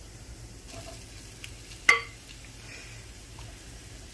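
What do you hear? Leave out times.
Onion and minced beef mixture sizzling softly in a nonstick frying pan, with three sharp utensil knocks against the pan.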